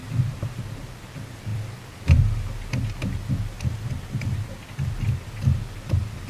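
Irregular dull thumps and a few light clicks of movement on a fishing boat's deck, the loudest about one and a half seconds in.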